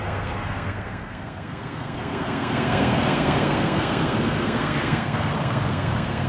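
Steady rumbling background noise with no clear single source, growing louder about two and a half seconds in.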